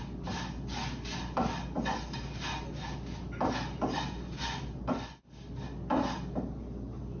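A wooden spatula stirring and scraping dry pieces of chapati around a non-stick kadai as they roast in a little oil with chilli powder. It gives a run of short, uneven rasping scrapes, roughly two a second, with a brief gap a little past halfway.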